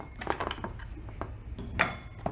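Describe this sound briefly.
A screwdriver and loose screws clicking and clattering against the plastic air cleaner housing and metal parts of a Briggs & Stratton engine as the screws are backed out and the housing is lifted off.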